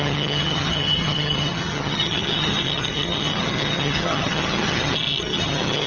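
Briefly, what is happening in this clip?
Busy street noise: a mix of people's voices and road traffic, with short horn-like toots sounding on and off.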